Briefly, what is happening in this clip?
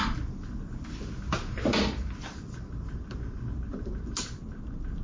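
Scattered light knocks and clicks of something being handled.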